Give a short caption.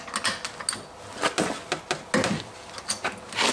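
Ratchet wrench and spark plug socket clicking and clinking in irregular taps as the spark plugs are unscrewed and pulled from a snowmobile engine's cylinder head.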